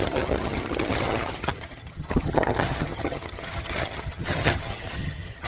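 Rummaging through rubbish in a dumpster: bags and loose items rustling, crackling and knocking at irregular intervals, over a low rumble of wind on the microphone.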